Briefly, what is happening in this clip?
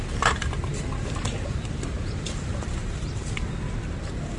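Engine running steadily at a low rumble.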